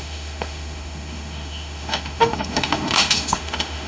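A quick run of sharp metallic clicks and rattles starting about halfway through, loudest near the end: the small brass sliding bolt of a wooden, wire-mesh bird cage door being worked open.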